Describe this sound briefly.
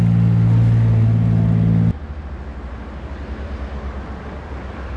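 An engine running steadily with a low pitched hum.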